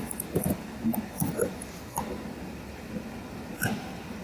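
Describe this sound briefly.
Computer keyboard typing: a quick irregular run of keystrokes as a word is typed.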